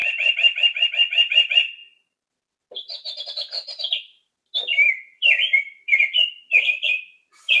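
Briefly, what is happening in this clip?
Singing bird wall clock playing recorded songs of several different birds in turn through its small speaker as its hour buttons are pressed.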